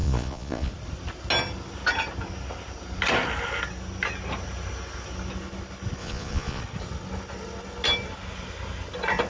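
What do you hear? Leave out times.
Borewell drilling rig's engine running steadily.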